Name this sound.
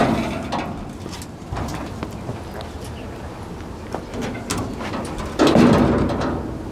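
truck door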